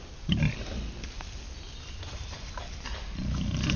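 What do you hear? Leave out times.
Wild boars grunting.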